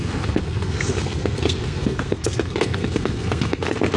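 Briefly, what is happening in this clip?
Rain falling on a tent, a steady hiss dense with sharp, irregular drop hits.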